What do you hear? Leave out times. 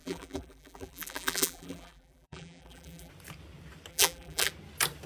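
Slime squeezed and kneaded by hand in a glass bowl, giving a dense run of wet pops and crackles as trapped air bursts.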